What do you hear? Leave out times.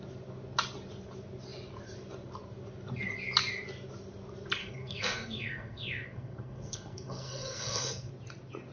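Close-miked mouth sounds of eating rice and chicken by hand: irregular wet chewing, lip smacks and small clicks.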